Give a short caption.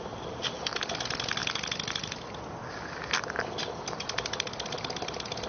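Chiltern model horizontal mill engine running on steam, ticking and puffing in rapid, even beats.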